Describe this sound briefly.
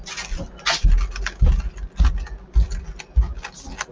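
Rubik's cube being turned by hand.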